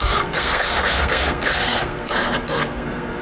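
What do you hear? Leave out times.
DeWalt cordless drill-driver running in a run of short trigger bursts into a wooden mounting block, its motor whine rising as each burst starts.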